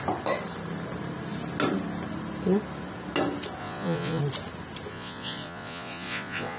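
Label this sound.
sizzling wok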